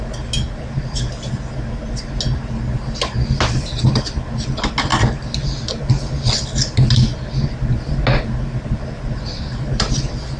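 Irregular clicks and taps of small metal and plastic computer parts and hand tools being handled on a motherboard, the sharpest about eight seconds in.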